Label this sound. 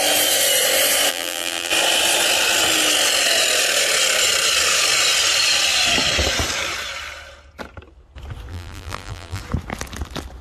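mitre saw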